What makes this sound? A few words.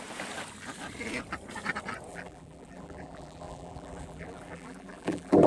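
duck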